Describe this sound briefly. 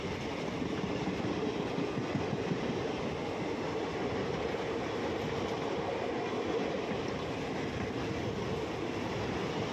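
An Indian Railways train passes close alongside on the adjacent track, with a steady loud rush and rattle of wheels on rail.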